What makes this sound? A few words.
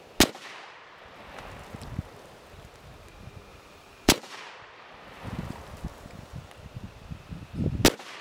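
rifle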